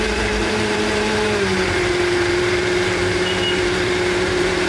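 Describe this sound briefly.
Electric motor of a juice-stall appliance running with a steady hum.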